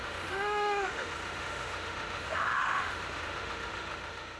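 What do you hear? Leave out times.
Steady engine-like running noise of a mini tractor.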